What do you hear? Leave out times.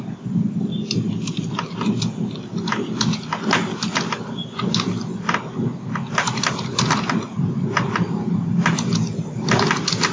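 Typing on a computer keyboard: irregular runs of key clicks with short pauses, over a faint steady low hum.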